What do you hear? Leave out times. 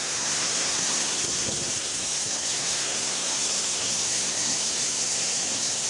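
Large waterfall with a 120-metre drop, heard close up in its spray: a steady, loud rush of falling water.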